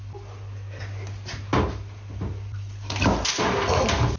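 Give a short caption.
Knocks and handling on a tabletop over a steady low hum.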